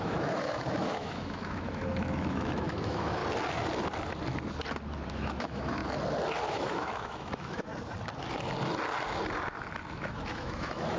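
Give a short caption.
Skateboard wheels rolling over rough concrete, a steady rumble that swells and eases as the riders carve up and down the banks, with a few sharp clacks of the board.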